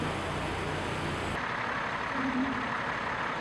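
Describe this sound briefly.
Heavy truck engine idling steadily.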